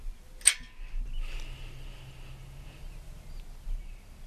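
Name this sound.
tractor engine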